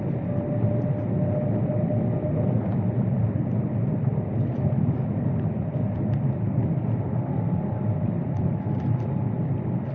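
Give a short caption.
Boeing 787-8's GEnx-1B turbofan engines spooling up for takeoff, heard inside the cabin.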